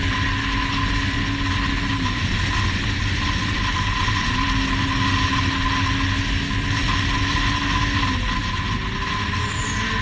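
Motorcycle engine heard from the rider's seat while riding, holding steady revs, easing off about two seconds in and again about eight seconds in, and climbing again near the end, with heavy wind rumble on the microphone.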